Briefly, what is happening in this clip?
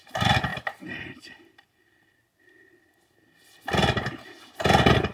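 Vintage Stihl 045 AV two-stroke chainsaw being pull-started.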